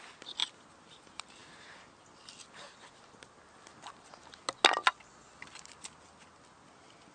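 Light clicks and taps of hands handling a raw lamb shoulder, a knife and garlic cloves on a wooden board, as garlic and rosemary are pushed into cuts in the meat. A louder cluster of sharp clicks and knocks comes about four and a half seconds in.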